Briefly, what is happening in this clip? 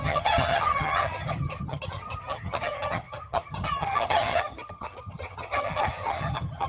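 Mother hen squawking and cackling loudly without letup as she attacks a hawk, her defensive calling against the predator, with short sharp scuffling and wing sounds mixed in.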